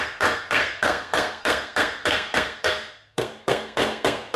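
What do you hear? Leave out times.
Polished body hammer tapping rapidly on a car's sheet-metal fender.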